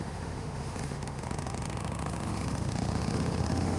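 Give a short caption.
Harley-Davidson V-Rod's V-twin engine running on the move.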